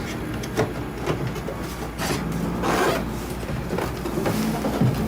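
Hands rubbing, pressing and knocking on the plastic casing of a Panasonic dehumidifier, in short scrapes and taps with the loudest about three seconds in, over a faint steady low hum.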